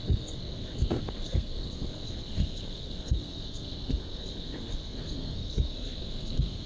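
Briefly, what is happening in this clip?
Iron digging bar jabbed repeatedly into stony soil to dig a pit.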